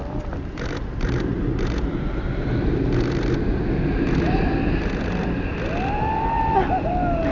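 Steady wind rushing over an outdoor microphone, with a person's voice calling out in long rising-and-falling calls about halfway through and again near the end.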